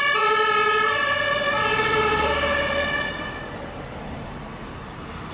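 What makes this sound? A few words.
siren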